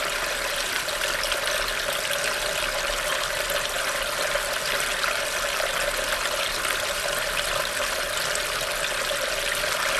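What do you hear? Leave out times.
Steady hiss of rain falling, picked up by a trail camera's microphone and played at double speed.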